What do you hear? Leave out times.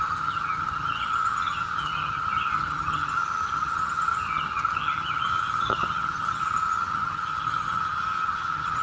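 Chorus of Brood X periodical cicadas: a steady, unbroken high drone, with birds chirping briefly over it here and there.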